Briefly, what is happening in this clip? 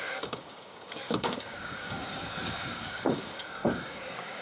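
Footsteps on timber scaffold boards with a series of sharp knocks and clacks.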